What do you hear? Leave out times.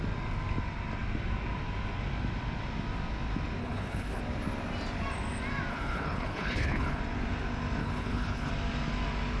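Residential street ambience: a steady low rumble of engines and traffic.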